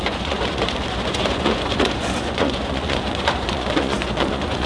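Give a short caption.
Steady rain pattering on a car's roof and windows, many small drop hits over a low, steady rumble.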